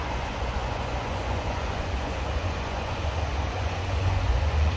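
Shallow river water running over stones: a steady rushing hiss, with a low rumble underneath.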